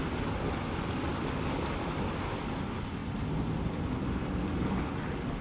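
Motorboat engine running steadily while water churns and splashes around the stern.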